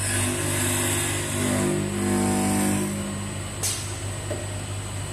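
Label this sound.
wood lathe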